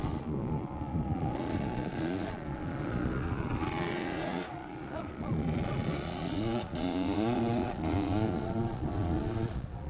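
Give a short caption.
Kawasaki KX125 two-stroke single-cylinder dirt bike riding past, its engine pitch climbing over and over as it accelerates.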